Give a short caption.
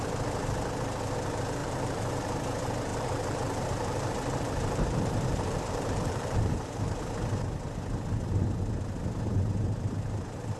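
A vehicle engine idling steadily.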